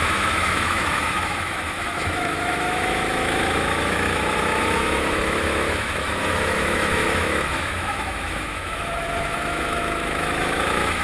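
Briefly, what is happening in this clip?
Four-stroke kart engine heard from onboard.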